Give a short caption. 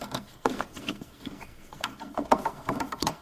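Power cords and plugs being handled and plugged into a portable power station: an irregular run of light clicks, knocks and rustles.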